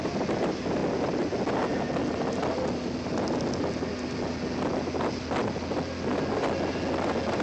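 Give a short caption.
Wind buffeting the microphone of a moving MGB, with its engine and tyre noise running steadily underneath at road speed.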